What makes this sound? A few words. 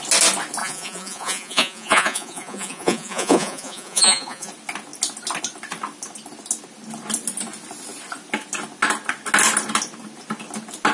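water heater draining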